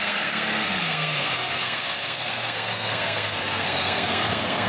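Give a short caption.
Turbocharged diesel light pro stock pulling tractor running at full power as it pulls the weight-transfer sled.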